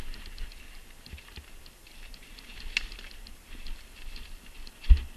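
Mountain bike rolling down a leaf-covered forest trail, with tyres crunching over dry leaves and twigs, the bike rattling over bumps, and a low rumble throughout. A single sharp thump comes about four and a half seconds in.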